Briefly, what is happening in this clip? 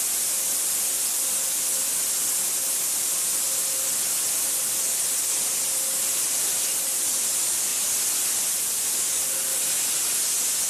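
CNC high-speed milling of NAK80 mould steel with a 1.5 mm ball-nose end mill at 16,000 rpm during rough cutting. A loud, steady hiss from the air nozzles blowing on the cutter sits over a faint mid-pitched tone that comes and goes as the cutter engages.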